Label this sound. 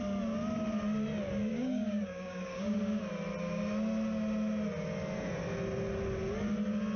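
drone motors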